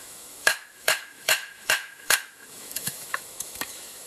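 Wooden mallet striking the back of an axe head to drive it down through a short log and split it (batoning): five sharp blows about two and a half a second, each with a brief ring. A few lighter knocks follow near the end.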